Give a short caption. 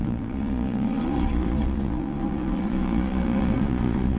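Toyota MR2 race car's engine heard from inside the cabin under hard acceleration, its pitch climbing steadily.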